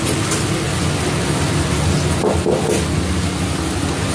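Water-based spice tempering in a steel kadhai bubbling and sizzling steadily as it comes up to the boil on a gas burner. About two and a half seconds in, three quick knocks of the steel spatula against the pan.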